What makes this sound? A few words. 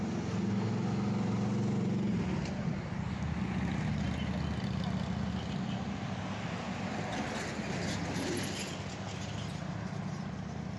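vehicle engine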